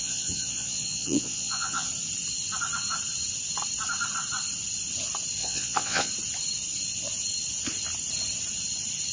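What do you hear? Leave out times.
Night insect chorus of crickets.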